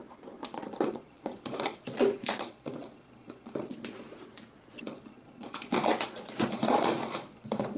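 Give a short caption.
Headphone retail packaging being unwrapped and opened by hand: bouts of crinkling plastic wrap and rustling, rubbing cardboard.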